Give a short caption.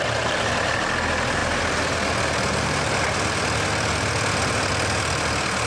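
Classic farm tractor engines, a Minneapolis-Moline among them, running steadily at low revs.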